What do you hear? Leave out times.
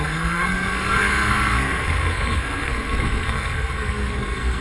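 Snowmobile engines running along a trail, the pitch rising and falling several times as the sleds speed up and ease off.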